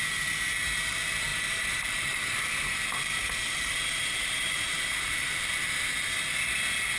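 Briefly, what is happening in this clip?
Helicopter in flight heard from inside the cabin: steady rotor and engine noise with a constant high whine.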